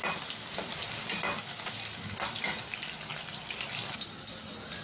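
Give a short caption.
Whole slit eggplants, still wet from salt water, sizzling and spattering in hot oil in a steel kadhai.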